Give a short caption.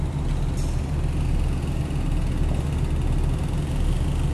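A steady low hum with faint background noise, in a pause between phrases of speech.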